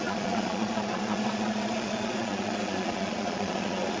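Toyota Tacoma pickup's engine running hard at a steady pitch as its tires spin in mud and throw up muddy water; the engine note falls away about four seconds in.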